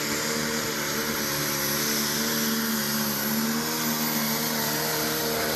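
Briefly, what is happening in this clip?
Modified Case IH 7250 pulling tractor running at full throttle while dragging the weight-transfer sled, a loud, steady engine note that wavers slightly in pitch.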